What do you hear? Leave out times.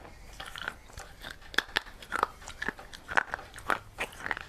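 A person biting and chewing pieces of a baked clay pot: an irregular run of sharp crunches and crackles.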